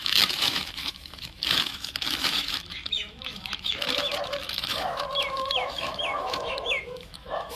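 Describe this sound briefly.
Clear plastic bag crinkling and rustling as a toy tractor is unwrapped by hand.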